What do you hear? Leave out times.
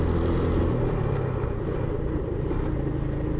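Suzuki Intruder 125's single-cylinder four-stroke engine running under way.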